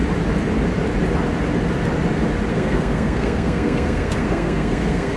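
Steady low rumble and hum of a rail station platform, with no single event standing out.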